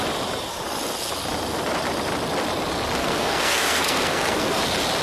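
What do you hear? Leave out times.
Wind buffeting the microphone of a camera on a moving motorcycle, over the steady low running of its engine.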